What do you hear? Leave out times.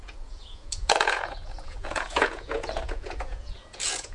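Socket ratchet wrench clicking as nuts are undone on a Fiat 500 engine's cylinder head, in several runs of rapid clicks.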